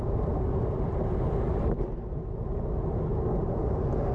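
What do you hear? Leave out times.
Steady wind rush and road rumble on a bike-mounted GoPro while riding a road bike along asphalt at speed.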